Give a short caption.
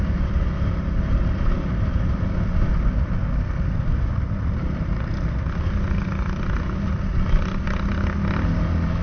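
Dirt bike engine running under throttle while riding a rutted dirt track, with a few knocks and rattles from bumps.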